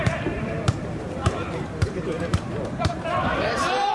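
Footballers shouting to each other on the pitch, with a run of sharp thuds of the ball being kicked and bouncing, about one every half second.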